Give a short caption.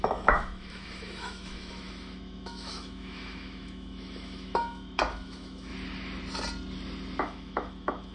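Kitchen clatter from a wok, a metal spatula and other utensils: scattered knocks, clinks and scrapes at irregular intervals over a steady low hum.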